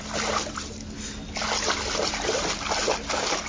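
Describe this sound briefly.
A hand sloshing and squelching through thick muddy water in a tub, with irregular wet splashes and slops.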